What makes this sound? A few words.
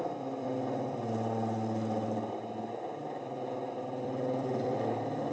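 electric motor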